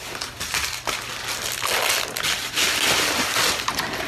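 Packaging crinkling and rustling in irregular spurts, with a few light clicks, as dropped items are picked up off the floor and handled.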